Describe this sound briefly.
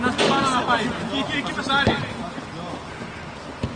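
Distant shouts of players across an open football pitch, with several sharp thuds of a football being kicked spread through.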